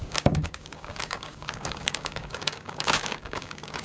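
Wrapping paper crinkling and rustling as it is cut with scissors and handled and pulled open by hand, in many small snips and crackles. A brief low pitched sound comes about half a second in.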